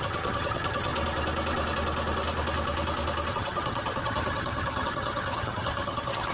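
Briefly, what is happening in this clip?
Candle solid-fuel boiler pulsing in a rapid, steady rhythm while being kindled. The firing is unstable at startup, making the boiler shake and puff smoke out from below; the owner doesn't know why.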